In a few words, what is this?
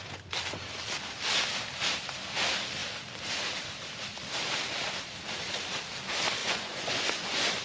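footsteps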